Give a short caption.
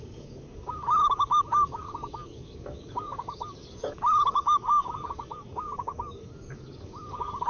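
Zebra doves (perkutut) cooing.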